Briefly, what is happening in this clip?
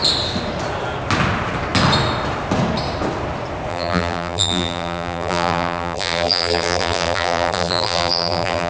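Basketball bouncing and knocking on a hardwood gym floor during play, with short high sneaker squeaks as players cut and run.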